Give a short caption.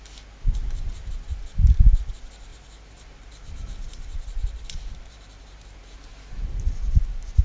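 Coloured pencil strokes on toned drawing paper.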